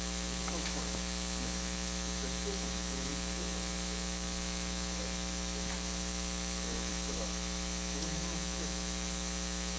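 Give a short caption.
Steady electrical mains hum with a dense stack of overtones, running unchanged throughout. It comes from faulty recording equipment.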